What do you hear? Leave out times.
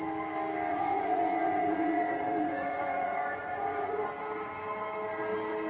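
Long held tones from the exposed strings of a stripped piano frame, sustained by small devices pressed onto the strings.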